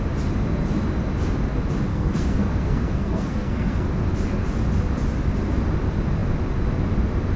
mori tower, skydeck, roppongi, tokyo - 54th floor tokyo soundscape
sonic scape of the city silenced by heavy machinery, which is located all around skydeck